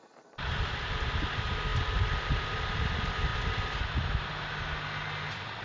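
Metal lathe running and turning a tapered metal shaft while the tool takes a cut: a steady machine hum with a faint whine and a hiss of cutting. It starts suddenly under half a second in and drops away near the end.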